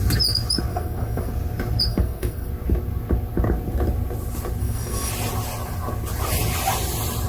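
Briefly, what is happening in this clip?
Display turntable slowly rotating a heavy LEGO model.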